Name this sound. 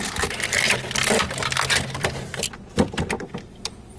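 wire handling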